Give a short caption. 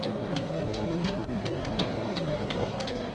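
Budd RDC diesel rail car running at a grade crossing.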